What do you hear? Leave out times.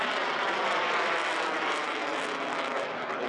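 Eurofighter Typhoon's twin Eurojet EJ200 turbofans in afterburner: a loud, continuous jet roar.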